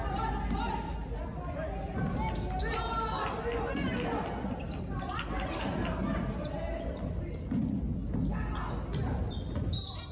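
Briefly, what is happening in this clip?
Basketball bouncing on a hardwood gym floor during play, the impacts echoing in the large hall.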